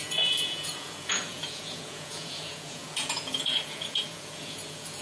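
Metal spoon clinking lightly against steel utensils a handful of times while ghee is scooped out and added to the pot. The first clink rings briefly.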